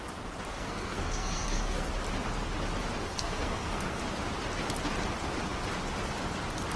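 Steady rain falling, an even hiss that goes on without a break.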